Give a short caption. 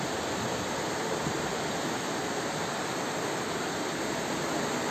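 Muddy floodwater from an overflowing mountain stream rushing down a street: a steady, unbroken rush of water.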